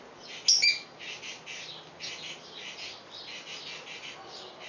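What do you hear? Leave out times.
A flock of saffron finches chirping continuously as they feed, a dense stream of short, high calls.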